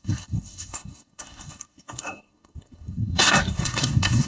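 Cast-iron Dutch oven and cookware handled on a steel fire pit: scattered light knocks and metal clinks, then a louder clatter with some ringing starting about three and a half seconds in.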